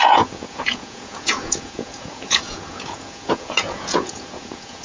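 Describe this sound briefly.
Close-up eating sounds: food being chewed and bitten, with many small wet mouth clicks and a handful of louder bites or crunches spread through.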